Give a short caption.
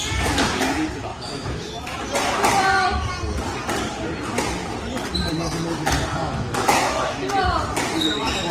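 Squash rally: the hard rubber ball struck by racquets and smacking off the court walls, a run of sharp, irregular impacts echoing in a large hall, with spectators talking.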